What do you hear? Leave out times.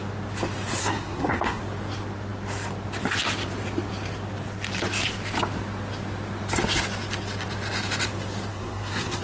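Pages of a small printed paper booklet being turned one after another, each turn a short papery rustle, irregularly spaced, over a steady low hum.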